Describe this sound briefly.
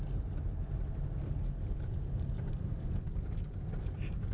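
Car driving along a rough dirt and gravel road, heard from inside the cabin: a steady low rumble of tyres and engine, with a few scattered small clicks.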